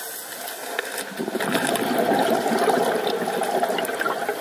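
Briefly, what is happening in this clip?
Scuba diver breathing through a regulator underwater: a thin hiss on each breath in.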